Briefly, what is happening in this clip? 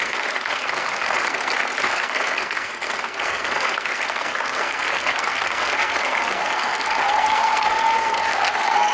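Theatre audience applauding steadily, a dense clapping that does not let up.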